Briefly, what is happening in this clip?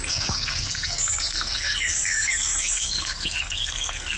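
A small woodland brook trickling.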